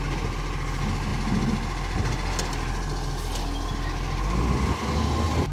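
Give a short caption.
Side-loading garbage truck's diesel engine running as its automated hydraulic arm lifts and tips wheelie bins into the hopper, with a steady whine and occasional clunks from the bins and arm.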